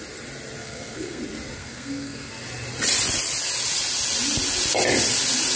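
Shredded raw green tomatoes hitting hot oil in a frying pan. A sudden loud sizzling hiss starts about halfway through and keeps going, with a couple of knocks near the end.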